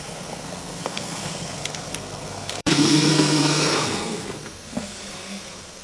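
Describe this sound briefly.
Model Class 43 HST power car running on the track: a steady motor whirr with scattered clicks, growing louder as it approaches.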